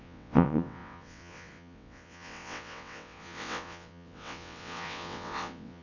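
A glass mixing bowl set down on the counter with one sharp knock about half a second in, then plastic cling film crinkling in uneven bursts as it is peeled off the top of the bowl.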